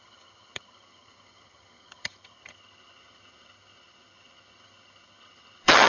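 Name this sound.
shotgun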